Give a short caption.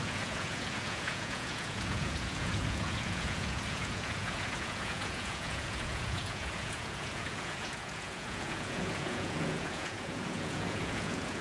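Heavy rain falling steadily on lawn and pavement, a constant hiss.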